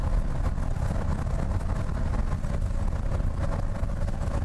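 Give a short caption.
Cabin sound of a Gillig transit bus cruising at highway speed: a steady low rumble of engine and road noise with a steady drone above it.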